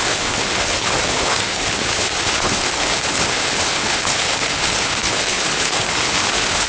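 Light rain falling on foliage: a faint, steady hiss with scattered ticks of single drops.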